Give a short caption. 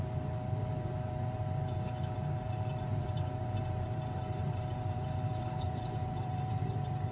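Rinse water being decanted off gold powder from a glass beaker into a glass Erlenmeyer flask.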